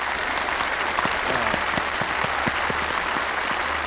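A group of people applauding steadily: many hands clapping together.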